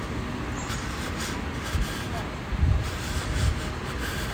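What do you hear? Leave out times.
Outdoor ambience: a steady low rumble.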